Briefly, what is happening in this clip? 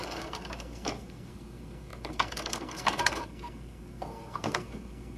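Domestic sewing machine stitching a seam across fabric pieces.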